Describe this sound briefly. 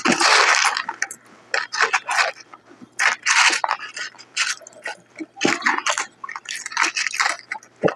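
A person chewing potato chips close to the microphone.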